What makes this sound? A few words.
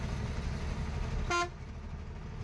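vehicle horn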